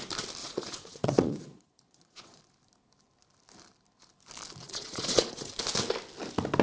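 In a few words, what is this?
shrink wrap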